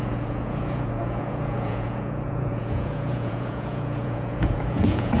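A steady low hum, with a few sharp knocks near the end, the last two loudest and close together.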